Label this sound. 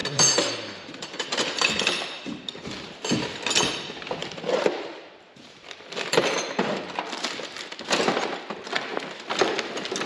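hand tools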